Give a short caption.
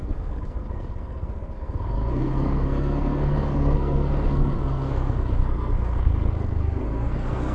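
Motor vehicle engine hum from street traffic, low and steady, shifting in pitch several times.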